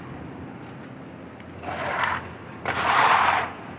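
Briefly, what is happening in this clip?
Wet concrete mix being scraped and spread with a shovel.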